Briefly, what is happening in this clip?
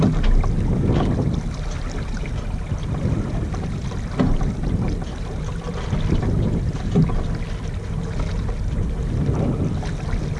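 Wind buffeting the microphone, with water washing along the hull of a small sailboat sailing slowly in light air. It is a steady rushing that swells and eases irregularly.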